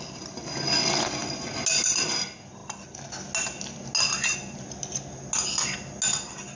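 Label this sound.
spoon and pot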